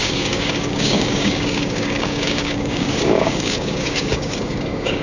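A car's steady low running hum heard from inside the cabin, with a faint short vocal sound about halfway through.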